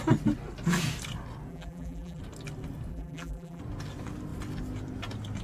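Close-miked chewing of a bite of bossam (boiled pork), with soft wet mouth sounds and small clicks. A short laugh is heard within about the first second.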